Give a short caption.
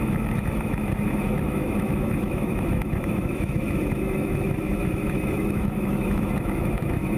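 Loud, steady wind noise on a bike-mounted camera's microphone as an e-mountain bike descends a paved mountain road at speed, with a low wavering hum underneath.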